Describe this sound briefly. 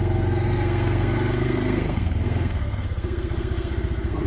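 Suzuki King Quad 400 ASi ATV's single-cylinder engine running while the quad pushes a snow plow blade.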